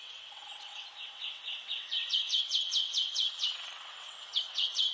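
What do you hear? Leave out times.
Forest wildlife sounds.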